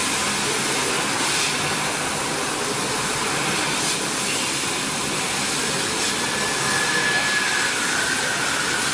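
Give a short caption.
150 W CO2 laser cutting machine running as it cuts 5 mm plywood: a steady hiss of air and fans throughout.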